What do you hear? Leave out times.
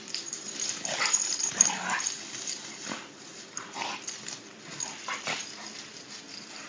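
Two dogs playing, making a few faint short vocal sounds.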